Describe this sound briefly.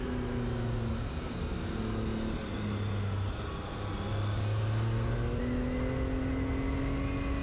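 Motorcycle engine being ridden hard, its revs rising and falling again and again as it pulls and eases off.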